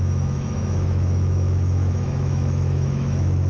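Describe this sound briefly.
Boat engine running steadily under way, a loud continuous low rumble with a faint high whine above it.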